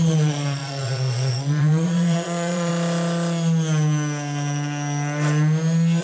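Homemade table saw driven by a 12 V 775 DC motor, running with a steady whine. Its pitch sags briefly a few times, most clearly at about a second and a half and about three and a half seconds in, and then recovers, as the blade cuts a small piece of MDF board.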